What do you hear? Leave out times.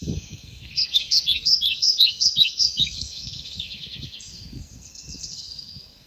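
Songbirds singing: short phrases of rapid repeated notes and trills, one after another with brief pauses.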